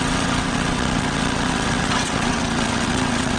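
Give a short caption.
Small Briggs & Stratton engine powering a homemade firewood processor, running steadily. Its note sags briefly a few times as the machine is worked.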